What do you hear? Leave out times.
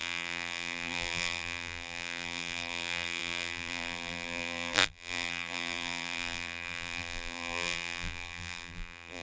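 Dirt bike engine on a single-track trail, its pitch rising and falling constantly as the throttle opens and closes and gears change. A few sharp knocks cut through it now and then.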